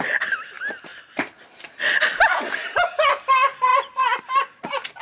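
People laughing hard, a loud outburst about one and a half seconds in followed by a run of rapid ha-ha bursts.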